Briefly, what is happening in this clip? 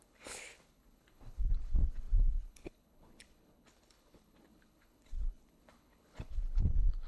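A person slurping cold chewy instant noodles in several short pulls, with quiet chewing between them.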